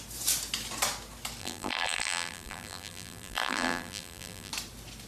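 African grey parrot hammering and clattering small wooden toy pieces against the wooden play stand and floor: scattered light wooden taps, then two louder bursts of rapid knocking, a little over one and a half seconds in and again about three and a half seconds in.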